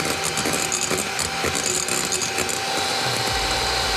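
Electric hand mixer whisking egg whites into a French meringue in a glass bowl while sugar is rained in, its motor running with a steady whine.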